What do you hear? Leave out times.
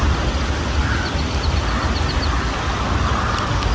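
Wind rumbling on the microphone, with a bird twittering faintly in short trills now and then.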